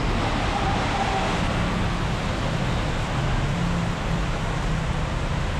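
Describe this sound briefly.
Steady traffic on a rain-soaked city road: engines and the hiss of tyres on wet asphalt, with rain falling.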